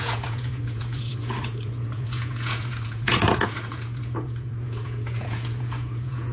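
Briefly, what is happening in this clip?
Kitchen knife cutting mini sweet peppers on a wooden cutting board: a few sharp knocks of the blade on the board.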